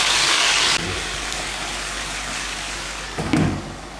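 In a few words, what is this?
frying meat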